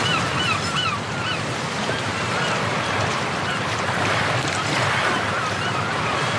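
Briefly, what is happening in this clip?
Motorcycle riding noise: wind buffeting the phone's microphone over the running engine.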